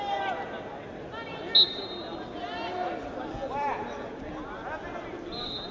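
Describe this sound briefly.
Background voices and crowd chatter in a wrestling arena.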